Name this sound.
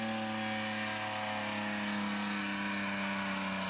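car engine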